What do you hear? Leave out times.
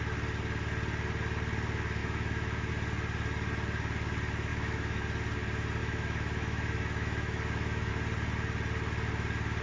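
Mountfield SP536ES mower's RM55 160cc single-cylinder petrol engine running steadily.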